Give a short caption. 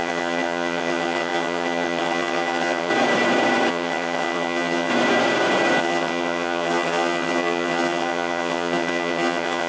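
Cooling fans of an Apple Xserve RAID and an Xserve 2008 server running at high speed: a steady loud whir with a constant high whine in it.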